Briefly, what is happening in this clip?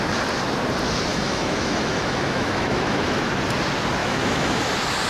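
Police car driving past on a wet road.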